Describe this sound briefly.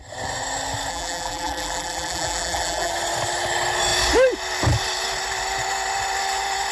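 Zip-line trolley pulleys running along the cable.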